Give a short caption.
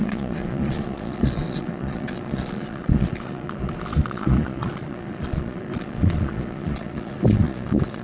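Card paper finger puppet being folded and handled: scattered light rustles, clicks and taps of stiff card under the fingers.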